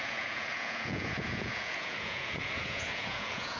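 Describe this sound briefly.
A large brush and vegetation fire burning close by: a steady, dense crackling that holds level throughout.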